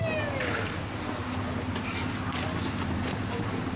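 A child's short, high-pitched call, falling in pitch, right at the start. A quieter stretch follows, with a low steady hum.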